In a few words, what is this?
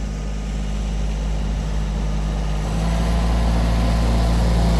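tractor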